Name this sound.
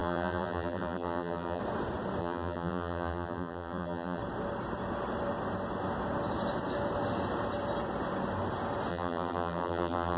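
freight train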